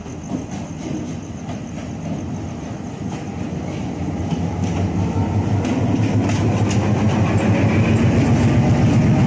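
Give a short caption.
Passenger train pulling out of a station, heard from aboard.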